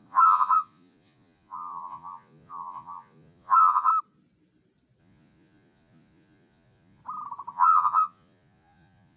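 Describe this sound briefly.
Zebra dove (perkutut) cooing in short rolling phrases of quick pulsed notes, some soft and some louder, several ending on a loud trilled note.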